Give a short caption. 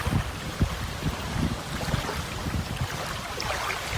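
Small waves lapping on a gravel lakeshore, with gusts of wind buffeting the microphone in low rumbles.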